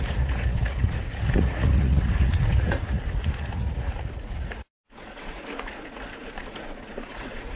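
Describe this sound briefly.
Mountain bike rolling over a gravel dirt track.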